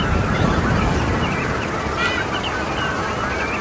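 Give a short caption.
A large mixed flock of waders and waterbirds calling without pause: many short, overlapping calls, with a low rumble of wind beneath.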